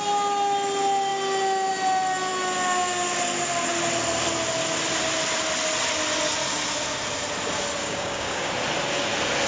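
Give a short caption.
A fire engine's siren winding down.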